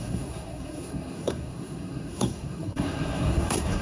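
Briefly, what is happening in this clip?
Axe blows splitting firewood on a chopping stump.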